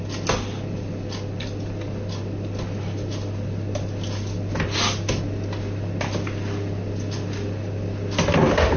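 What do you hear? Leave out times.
Kitchen handling noises: light clicks and taps as food and dishes are handled.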